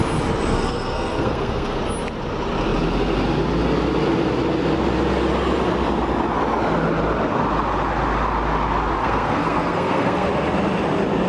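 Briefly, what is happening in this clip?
Diesel single-deck buses running and pulling away, over steady traffic noise.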